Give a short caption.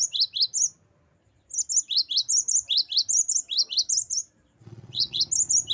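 Great tit (gelatik batu) singing.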